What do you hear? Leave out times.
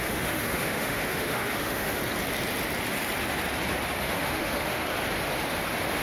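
River Usk in flood, fast water rushing steadily.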